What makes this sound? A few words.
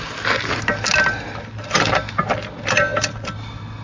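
hand tools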